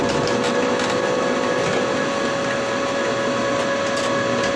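Desktop printer running as it prints a sheet: a steady whir with a faint steady tone, and a few light clicks in the first two seconds.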